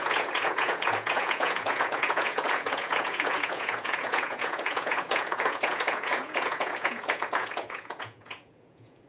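Audience applause: many people clapping steadily, dying away about eight seconds in.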